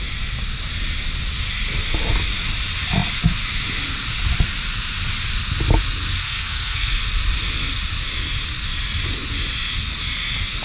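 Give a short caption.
Steady outdoor background hiss with a low rumble, broken by a few short soft knocks.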